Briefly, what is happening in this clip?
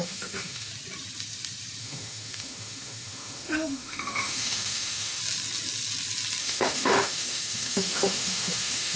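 Garlic and onion sizzling as they sauté in melted margarine in a frying pan, with a spatula scraping and clicking against the pan as it stirs.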